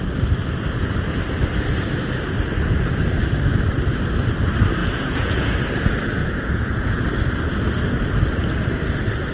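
Wind on an outdoor handheld microphone: a steady low rumble with a faint hiss above it.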